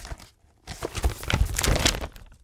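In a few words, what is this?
paper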